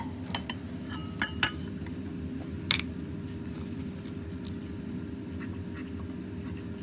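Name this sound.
spatula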